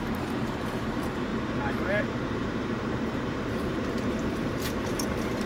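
Steady running noise of a car heard from inside its cabin, with a sharp knock right at the start and a brief voice about one and a half seconds in.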